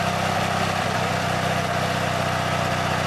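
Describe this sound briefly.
Engine idling steadily.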